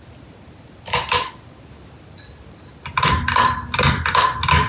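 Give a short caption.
Ceiling fan pull-chain switch clicked by hand, the metal chain jingling: a few separate clicks.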